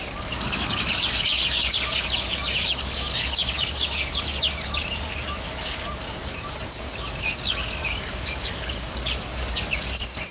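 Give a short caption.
Several wild birds calling together.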